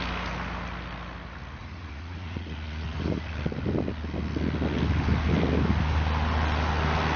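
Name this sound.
light aircraft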